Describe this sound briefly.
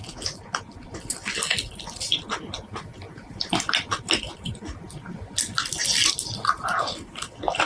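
Close-miked eating of soft, creamy durian flesh: wet chewing and sticky mouth clicks and smacks in irregular bursts.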